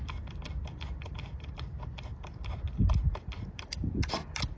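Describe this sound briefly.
Small irregular metallic clicks and rattles from an electric chainsaw's chain and bar as its chain-tensioning screw is turned with a screwdriver.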